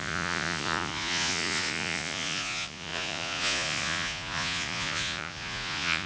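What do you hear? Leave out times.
Motocross bike engines revving, their pitch rising and falling repeatedly as riders work the throttle through corners and straights on a dirt track.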